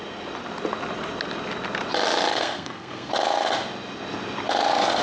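Airsoft gun fired in three short bursts, each about half a second long, with a second or so between them.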